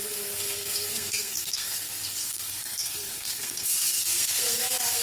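Cabbage-and-mushroom pakoda batter deep-frying in hot oil in a kadai: a steady sizzle with scattered pops, growing louder about four seconds in.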